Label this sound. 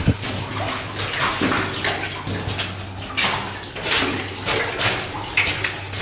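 footsteps in water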